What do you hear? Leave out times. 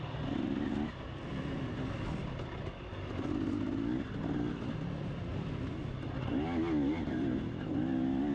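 Off-road dirt bike engine revving up and down continually.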